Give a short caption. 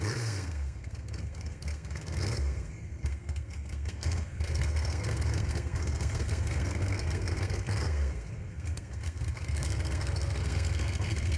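Fox-body Mustang drag car's engine running loud at the starting line.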